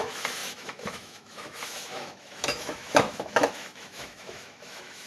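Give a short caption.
Butter being rubbed by hand around the inside of a Zenker metal loaf tin to grease it, with irregular rubbing and scraping of fingers on the tin and occasional light knocks of the tin on the board.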